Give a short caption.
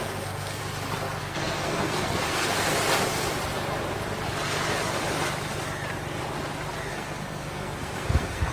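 Surf of the Bay of Bengal breaking and washing up a sandy beach.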